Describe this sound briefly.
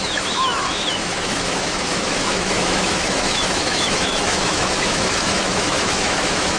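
Torrential rain pouring down, a dense, steady hiss of a heavy downpour that swells and eases in slow waves.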